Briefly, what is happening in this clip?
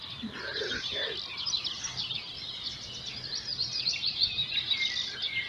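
Several songbirds singing, many short high phrases overlapping one another.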